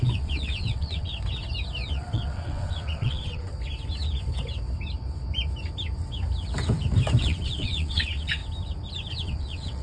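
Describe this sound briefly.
A flock of young chickens peeping continuously, many short, high, falling calls overlapping, over a low steady rumble.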